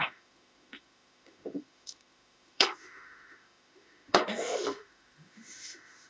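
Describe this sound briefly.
Small toys being handled and knocked against a stone countertop.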